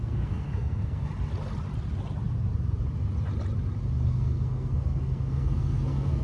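Small, gentle waves lapping on the sand at the water's edge, under a steady low rumble of wind on the microphone.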